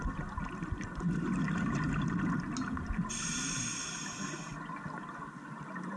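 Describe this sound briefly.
Scuba diver breathing through a regulator.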